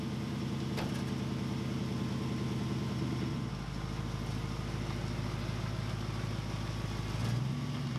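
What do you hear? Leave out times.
Small-block Chevrolet V8 in a 1941 Ford pickup running steadily.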